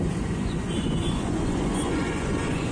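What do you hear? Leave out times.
Road traffic running steadily, with car horns honking several times.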